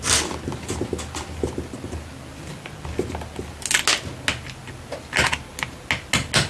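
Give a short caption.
Irregular clicks, taps and knocks of plastic and metal parts as a Lexmark MS510-series drum unit is handled and taken apart on a desk.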